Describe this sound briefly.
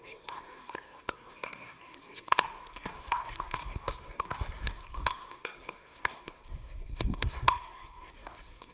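Pickleball paddles hitting a hard plastic ball in a doubles rally: a string of sharp, hollow pocks coming in quick exchanges, with pauses between points. Short bursts of low rumble come in a few times.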